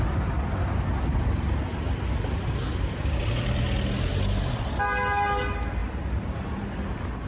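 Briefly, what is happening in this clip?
Steady rumble of city street traffic.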